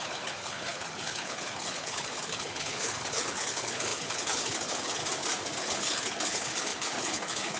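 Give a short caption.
Small dragon-themed kiddie roller coaster train rolling along its track with a steady rattling noise that grows louder as the cars pass close by.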